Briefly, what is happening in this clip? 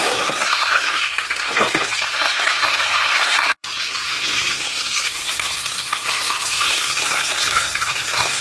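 A few short knocks and scrapes.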